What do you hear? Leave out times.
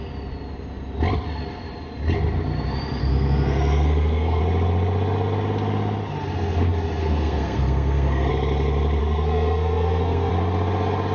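Volvo F16 intercooled six-cylinder turbodiesel truck engine and exhaust heard from the cab while driving.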